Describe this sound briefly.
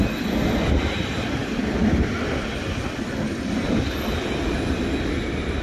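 Electric articulated tram running past on street track.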